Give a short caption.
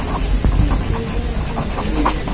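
Pen writing on paper: faint scratching of the strokes as words are written out.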